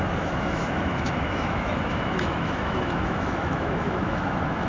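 Boeing C-17 Globemaster III's four turbofan engines running as it taxis, heard as a steady rumble with a faint, even high whine.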